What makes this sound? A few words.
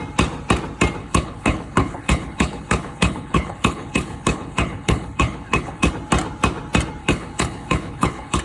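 power hammer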